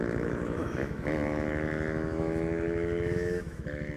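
Motorcycle engine running, its note dipping, then holding a steady tone that climbs slightly for about two seconds. The note drops away near the end as the bike slows to pull over.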